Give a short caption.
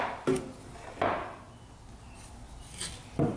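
Workshop handling noise: irregular clinks, clicks and knocks of hand tools and small parts being picked up and set down while new fuel line is cut and fitted.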